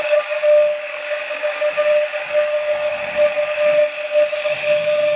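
CNC router spindle running at high speed with its bit cutting wood: a steady high-pitched whine over a hiss of cutting, setting in abruptly a moment in.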